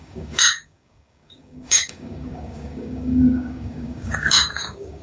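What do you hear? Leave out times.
Steel spoon clinking against a glass bowl of salt.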